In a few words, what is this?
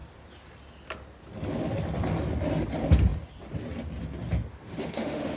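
cat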